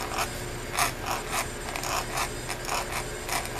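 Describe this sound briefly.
Pointed dip-pen nib in an oblique holder scratching across paper as letters are written.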